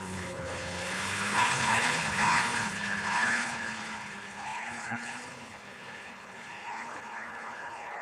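Snowmobile engine revving hard as the sled climbs a steep snow slope, its pitch rising and falling with the throttle, loudest in the first few seconds and then fading as it gets farther away.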